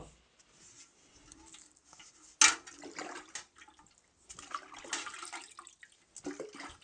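Water sloshing and splashing in a galvanized metal bucket as a small piece of closed-cell foam is dunked in it, with one sharp splash or knock against the bucket about two and a half seconds in.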